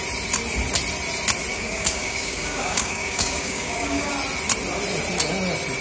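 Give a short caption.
A bench-tested car starter motor clicking about a dozen times at irregular intervals as power is tapped to it, without spinning up. The motor is stuck fixed in one position and will not rotate.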